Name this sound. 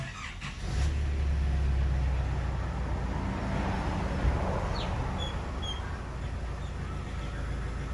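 vehicle engine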